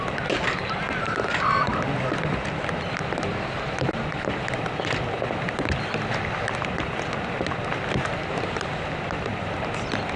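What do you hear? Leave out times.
Light rain.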